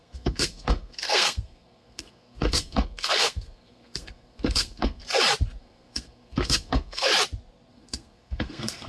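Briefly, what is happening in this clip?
Hands working blocking material at a workbench.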